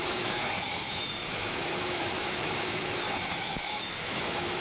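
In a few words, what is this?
power saw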